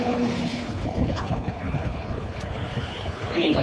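A motor vehicle's engine running steadily under outdoor background noise.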